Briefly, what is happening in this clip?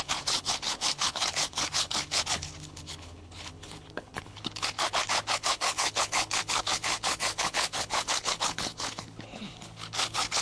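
Wood and bark being handled and laid onto a smouldering fire pit, a dense, rapid crackling and scraping of wood.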